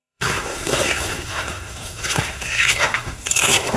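Gaiters and rain-gear fabric rustling and crinkling as hands work them over wet hiking boots, in a faint run of short, irregular crackly scrapes that grows busier toward the end. It starts abruptly out of dead silence.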